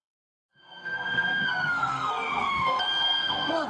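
Several police sirens sounding at once, starting less than a second in: one long tone gliding slowly down in pitch and jumping back up about three seconds in, over a rapid up-and-down yelp.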